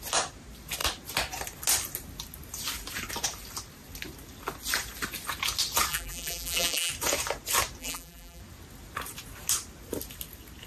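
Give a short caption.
Slime being worked by hand, giving sharp wet clicks and crackly pops from trapped air.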